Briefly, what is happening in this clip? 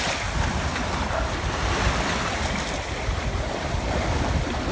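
Wind buffeting the microphone in uneven gusts over a steady rush of water past the hull of a 1968 C&C Redwing 30 sailboat under sail, at about 7 knots.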